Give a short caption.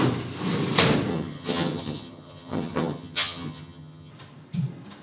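Sliding glass shower-cabin door being pushed along its track, with a run of scrapes and knocks from the panels.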